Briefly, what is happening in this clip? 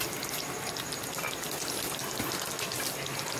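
Thick cornflour gravy simmering in a wok on very low heat, small bubbles popping steadily, with a few soft plops as fried vegetable manchurian balls are dropped in.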